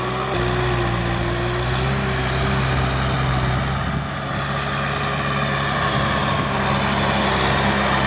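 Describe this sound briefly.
A Kubota M6040 tractor's diesel engine running as it pulls a trailer through deep paddy mud.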